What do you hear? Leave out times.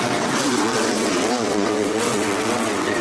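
Sidecar motocross outfits racing, their engines revving hard up and down so the pitch keeps rising and falling.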